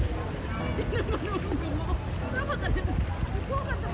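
Indistinct chatter of several people talking and calling at a distance, over a low steady rumble.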